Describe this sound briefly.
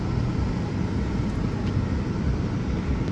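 Steady low rumble of a car's engine and tyres heard inside the cabin while the car drives slowly.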